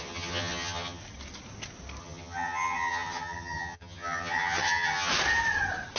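A rooster crowing twice, two drawn-out calls, the second falling in pitch at its end. A thin steady high whine runs underneath and stops about three and a half seconds in.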